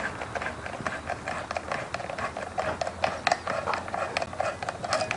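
Quick, irregular small metal clicks as a long steel rod is twisted and worked down through the hollow centre of a Kawasaki KX250 clutch, the rod ticking against the shaft and clutch hub as it goes.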